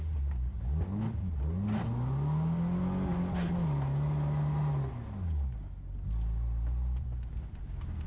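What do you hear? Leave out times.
Truck engine revving hard over and over.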